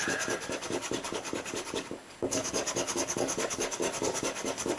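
Scratch card being scraped with a flat scraper: fast, even back-and-forth strokes rubbing off the latex coating, faint. There is a short pause about two seconds in, then the scraping goes on.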